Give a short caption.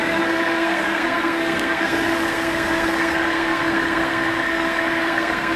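Electric Still high-mast forklift running, its motors giving a steady multi-tone whine at an even level.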